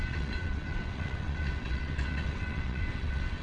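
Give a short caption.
Cars of a mixed freight train (boxcars, gondolas and covered hoppers) rolling past at a grade crossing: a continuous steady rumble of wheels on rail, with steady high-pitched tones above it.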